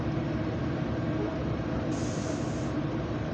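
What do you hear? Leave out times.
Steady rumble of a passenger train in motion, heard from inside the carriage.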